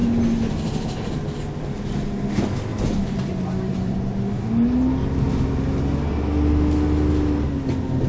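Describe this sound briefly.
Dennis Trident 2 double-decker bus heard from the lower deck, its diesel engine working hard: the engine note climbs and drops several times as the automatic gearbox changes up, over a steady rumble.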